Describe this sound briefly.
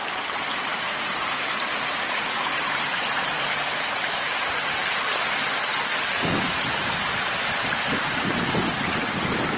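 Small brook trickling and babbling over stones, a steady even rush of water.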